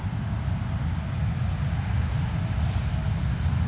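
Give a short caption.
Boeing 787-8 jet engines during the landing rollout.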